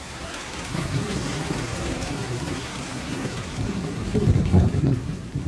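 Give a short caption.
Aquarium water splashing and dripping as a hand pulls wads of moss and algae out of the tank.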